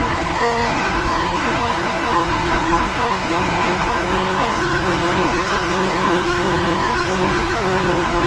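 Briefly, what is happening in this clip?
Go-Ped GSR25's small two-stroke engine, fitted with a new exhaust pipe, running hard under way.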